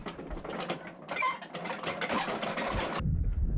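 A rapid mechanical rattling and clicking, many clicks a second, which cuts off suddenly about two and a half seconds in and gives way to a low rumble.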